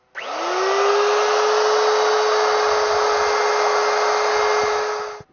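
Handheld wood router switched on, its motor whine rising quickly to a steady high pitch and running at full speed while routing a hinge mortise, then cutting off sharply near the end.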